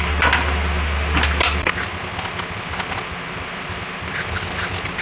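Dishes being washed by hand at a stainless steel sink: a sponge scrubbing a pot, with light clatter and two sharp knocks about a half and one and a half seconds in. A low hum stops a little after one and a half seconds in.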